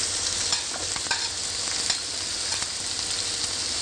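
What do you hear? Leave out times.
Sliced onions sizzling in oil in a frying pan, with a slotted spoon clicking and scraping against the pan as they are stirred.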